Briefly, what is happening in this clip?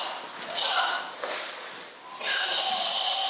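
Karateka doing a Kyokushin kata with forceful ibuki breathing.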